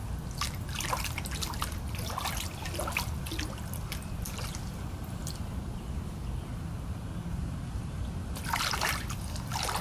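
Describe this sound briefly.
Pond water splashing and dribbling in short, irregular splashes.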